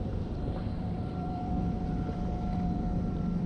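Wind rumbling on the microphone and choppy water slapping around a kayak as it is paddled, over a steady motor drone.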